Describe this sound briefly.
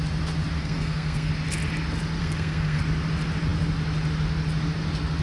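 Ford F-550's gas V10 engine idling with a steady, even hum and low rumble.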